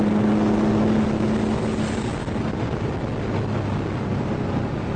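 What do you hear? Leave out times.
GMC Syclone's turbocharged 4.3-litre V6 under hard acceleration, heard from inside the cab with road and wind noise.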